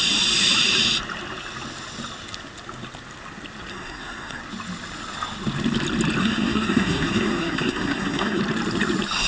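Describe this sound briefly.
Scuba diver breathing through a regulator.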